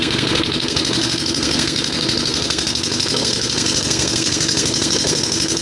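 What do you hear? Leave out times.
Small single-cylinder diesel irrigation pump-set engine running steadily with a fast, even beat, while water gushes from the pump's outlet pipe.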